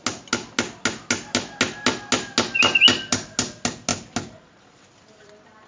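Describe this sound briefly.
Hammer tapping lightly and quickly against a mango tree trunk to fix an orchid in place: a few slow taps.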